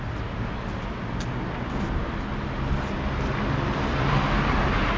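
Road traffic: a steady low engine rumble, with a vehicle's tyre hiss swelling louder in the second half as it comes close.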